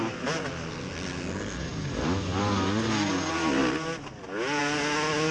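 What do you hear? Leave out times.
Motocross dirt bikes racing, their engines revving hard with the pitch rising and falling through throttle and gear changes.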